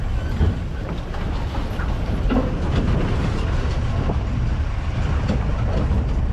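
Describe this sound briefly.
Mahindra Bolero four-wheel-drive riding over a rough, rocky off-road track, heard from inside: a steady low engine and road rumble with occasional knocks and rattles as it jolts.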